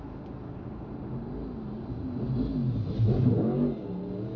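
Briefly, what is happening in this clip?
Vehicle noise heard from inside a van's cab in stopped traffic: a steady low engine rumble.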